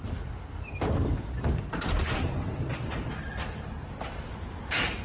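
A door being handled: a cluster of clunks and rattles, loudest between a half and two seconds in, then two sharp knocks near the end.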